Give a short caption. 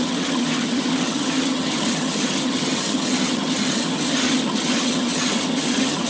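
Airbrush spraying an orange-tinted clear coat onto a small diecast car body: a steady hiss of air.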